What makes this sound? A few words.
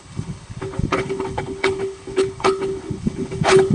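camera handling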